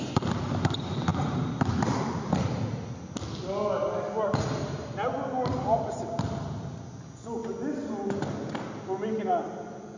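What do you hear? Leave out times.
A basketball dribbled repeatedly on a hardwood gym floor, echoing in the large hall, with indistinct voices at times.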